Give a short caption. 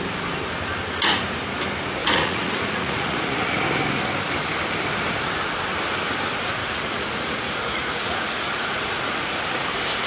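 Steady rushing outdoor noise of wind and distant city traffic.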